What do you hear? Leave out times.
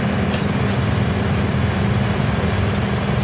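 YGX2113 drum wood chipper running as a log is fed along its conveyor into the drum: a loud, even mechanical drone with a steady low hum.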